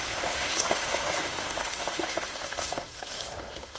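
Water poured into a pot of hard-seared beef bones and vegetables, sizzling and crackling as it hits the hot pot, the sizzle gradually dying down as the pot is deglazed.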